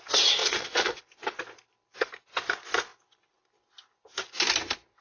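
A pet stroller wheeled over a concrete walk: short, rough rattling and scraping noises in an irregular string, the longest about a second in.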